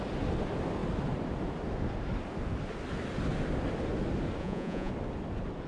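Surf washing onto a beach in a steady rush, with wind rumbling on the microphone.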